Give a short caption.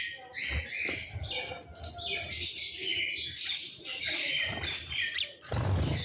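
A flock of house sparrows chirping, many short chirps overlapping.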